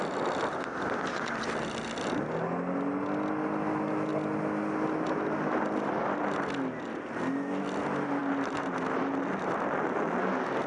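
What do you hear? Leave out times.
Sea-Doo RXP-X personal watercraft's supercharged four-stroke engine running hard, its pitch repeatedly rising and falling as the craft crosses boat wakes, over a steady hiss of spray and wind.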